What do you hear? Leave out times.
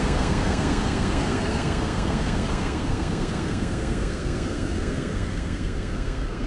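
Steady roar of a waterfall and whitewater rushing through a rock canyon.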